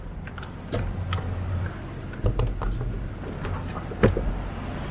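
Diesel semi-truck engine idling with a steady low rumble, under a string of sharp clicks and knocks, the loudest about four seconds in.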